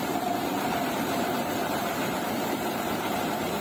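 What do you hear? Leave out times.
HIND combine harvester at work in standing paddy, its engine and threshing machinery running with a steady, loud mechanical din. The din slowly fades as the machine moves away.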